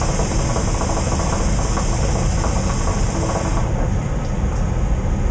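Hookah water base bubbling rapidly as smoke is drawn through the hose, with an airy hiss of the draw that stops about three and a half seconds in.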